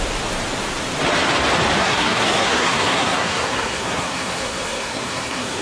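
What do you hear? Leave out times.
Steady rush of a waterfall pouring into a pool.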